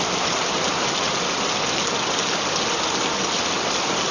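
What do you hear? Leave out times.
Rain falling steadily: a dense, even hiss of many drops that does not let up.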